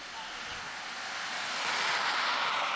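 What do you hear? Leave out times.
Highway traffic passing: vehicles swell up and fade away one after another.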